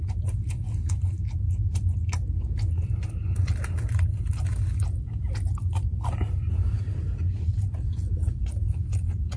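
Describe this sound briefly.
A person chewing and biting French toast sticks close to the microphone, with many small irregular mouth clicks and crunches over a steady low hum.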